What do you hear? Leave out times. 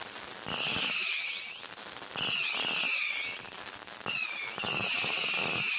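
WECO Lord of Whistle 300-shot whistler firework battery firing.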